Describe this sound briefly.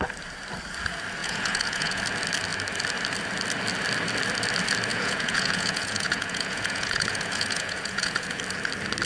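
Snowboard sliding and carving over snow.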